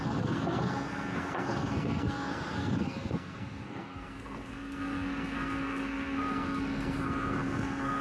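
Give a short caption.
Clattering knocks and scraping over a running engine as an excavator bucket works around a large concrete cylinder.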